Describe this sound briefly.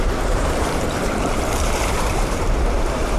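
Ocean surf washing through the shallows, a steady rushing noise with a strong low rumble underneath.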